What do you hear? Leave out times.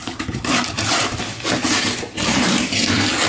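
Packing tape torn off a cardboard shipping box by hand and the flaps pulled open.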